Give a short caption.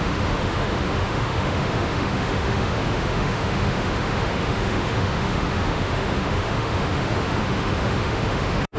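Waterfall and mountain stream rushing steadily over rocks.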